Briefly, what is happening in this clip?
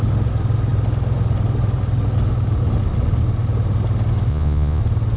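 An ATV's engine running steadily as the quad rides along a dirt track, a constant low hum with no revving.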